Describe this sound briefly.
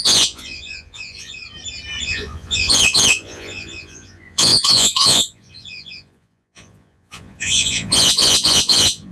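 Black lory calling.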